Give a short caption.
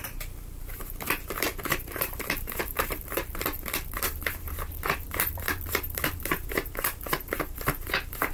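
A deck of tarot cards shuffled by hand.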